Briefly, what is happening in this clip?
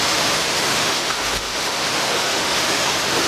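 Heavy thunderstorm downpour falling steadily through the hanging foliage of a weeping tree.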